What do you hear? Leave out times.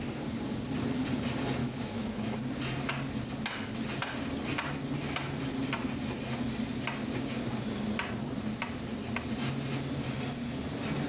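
Steady drone of a ship's engine heard inside the wheelhouse of a fishing vessel in heavy seas, with a constant low hum. Sharp, irregular knocks and clicks come through on top of it, about ten of them.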